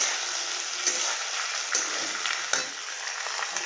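Cubed onions sizzling in hot oil in a kadai, stirred with a metal spatula that scrapes against the pan about four times over a steady frying hiss.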